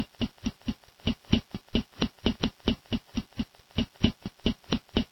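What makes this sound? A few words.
ticking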